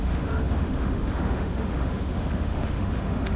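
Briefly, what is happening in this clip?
Outdoor ambience of a crowd: wind rumbling on the microphone, with faint chatter of people around and a few light clicks.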